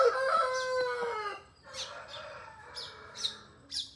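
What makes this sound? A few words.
rooster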